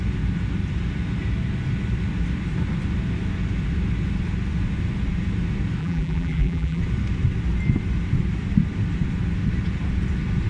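Steady low rumble inside the cabin of an Embraer E-190 airliner as it starts its pushback, with a faint steady whine. Two light bumps come about seven and a half and eight and a half seconds in.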